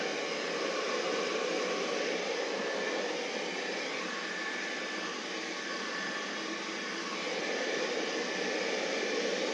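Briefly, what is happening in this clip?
Hand-held hair dryer blowing steadily while drying bangs: an even rushing noise with a faint steady whine above it, swelling and easing slightly.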